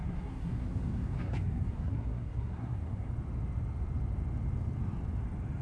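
Steady low rumble of outdoor background noise, with a faint hum that stops about one and a half seconds in and a single click about a second in.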